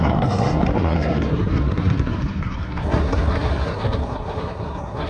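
Wind buffeting the microphone: a continuous low rumbling rush that changes in character about three seconds in.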